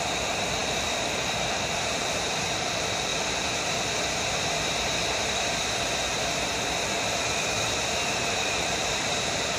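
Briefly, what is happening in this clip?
F-35 fighter's jet engine running at ground idle: a steady whine with several high tones over a rush of air noise.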